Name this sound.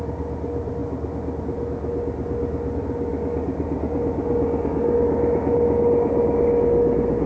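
diesel locomotive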